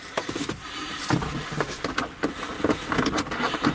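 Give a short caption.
Rustling with scattered light knocks and clicks as someone shifts about inside a car's cargo area, brushing against the plastic trim.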